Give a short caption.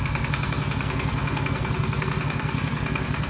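Small trailer-mounted water-well drilling rig's engine running steadily, powering the rig's hydraulics while the drill mast is raised from the control levers.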